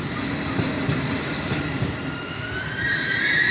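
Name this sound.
train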